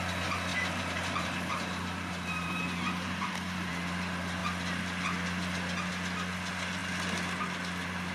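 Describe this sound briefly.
New Holland T6070 tractor's six-cylinder diesel engine running steadily while working a Vicon round baler.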